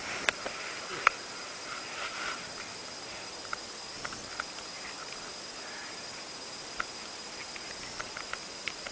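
Handling noise: scattered clicks, taps and faint rustles, with a sharp click at the start and another about a second in, over the steady hiss of a small camera's microphone as it is moved about over a paraglider wing lying on gravel.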